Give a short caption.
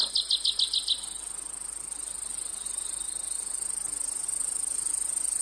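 Cicadas keep up a steady high-pitched drone in a nature soundscape.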